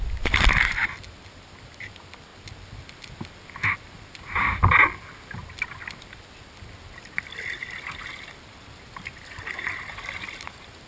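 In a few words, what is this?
kayak paddle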